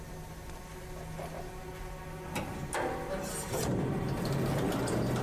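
Lift doors closing: a few sharp clicks about two and a half seconds in, then a short sliding rush as the doors shut, over a steady electrical hum.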